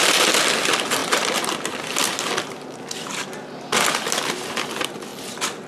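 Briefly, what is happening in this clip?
Plastic bag of fresh spinach crinkling while handfuls of leaves are pulled out and dropped into the crockpot.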